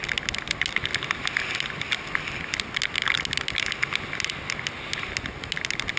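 Raindrops hitting the camera housing: a dense run of irregular sharp ticks.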